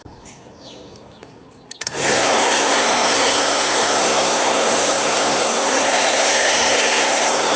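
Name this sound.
hair dryer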